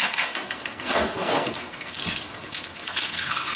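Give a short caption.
Blue protective packing tape being peeled off a laser printer's plastic case and crumpled up in the hand, a dense, uneven crinkling and crackling.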